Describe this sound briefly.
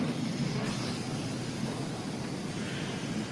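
Vintage electric tram running along street track, heard on board.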